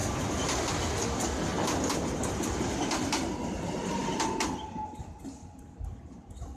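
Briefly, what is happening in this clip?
Newag Impuls electric multiple unit passing close and slowing into a station.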